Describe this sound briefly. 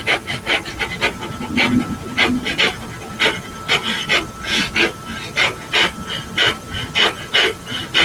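Breath of Fire breathwork: faint, rapid, forceful exhalations through the nose, pumped by the abdominal muscles.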